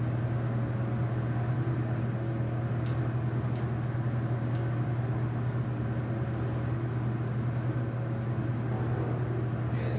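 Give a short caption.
Dover dry-type hydraulic elevator's pump motor running with a steady low hum while the car rises, with a few clicks along the way.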